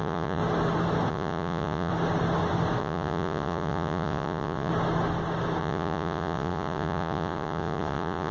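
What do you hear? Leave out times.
A car cruising steadily at about 100 km/h, heard from inside the cabin: an even engine drone at just under 2,000 rpm mixed with road and tyre noise.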